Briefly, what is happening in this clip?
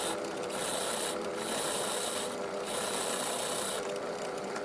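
Brass wire wheel brush spinning in a drill press, scrubbing a small threaded steel screw from an old hand plane to clean off rust and grime. A harsh scratchy hiss over the steady hum of the drill press motor. The hiss keeps dipping for a moment and coming back as the screw is pulled off the wheel and pressed on again.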